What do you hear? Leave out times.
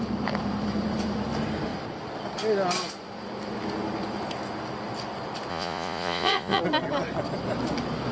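Voices of people nearby.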